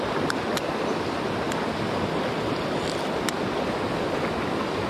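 Steady rushing of a mountain stream's flowing water, with a few light clicks now and then.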